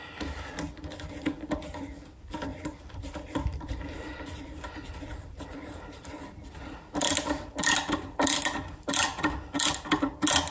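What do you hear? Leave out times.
Hand screwdriver driving screws to fasten a metal drawer pull onto a wooden drawer front.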